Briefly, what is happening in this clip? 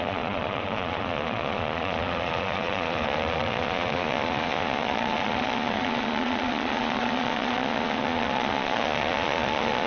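John Deere 2256 combine harvester running steadily while harvesting soybeans.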